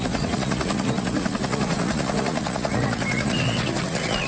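Bell UH-1 "Huey" helicopter lifting into a low hover, its two-blade main rotor chopping in a fast, even beat over the steady drone of the engine.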